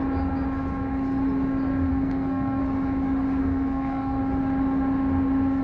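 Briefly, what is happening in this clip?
Car-passenger ferry's engines and onboard machinery running steadily: a constant drone held on one pitch, with a rumble beneath it.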